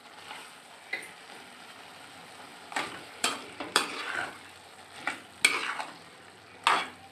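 Peas and potatoes frying in oil in a metal kadhai with a steady sizzle. A metal spoon scrapes and knocks against the pan as they are stirred, the knocks coming more often from about three seconds in.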